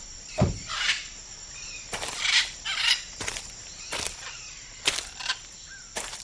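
Woodland ambience with a steady high insect trill, broken by about nine irregular crunching rustles of footsteps through dry leaves and undergrowth, one with a dull thump about half a second in.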